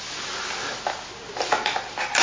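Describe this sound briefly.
Apple card-stock retail box being opened by hand: a seal tab peeled.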